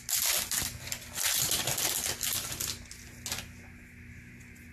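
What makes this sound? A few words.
foil wrapper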